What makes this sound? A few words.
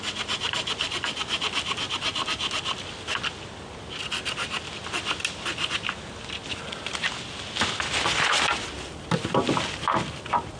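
branches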